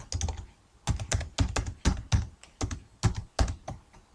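Typing on a computer keyboard: a string of about fifteen separate keystrokes at an uneven pace as a file name is typed.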